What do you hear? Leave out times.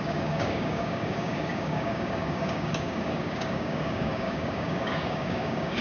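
Steady hum of a commercial kitchen's ventilation, an even rushing noise with a faint steady whine, with a few light clicks of utensils scattered through it.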